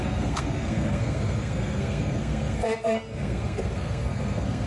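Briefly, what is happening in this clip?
Truck engine and road rumble heard from inside the cab while driving on a dirt road.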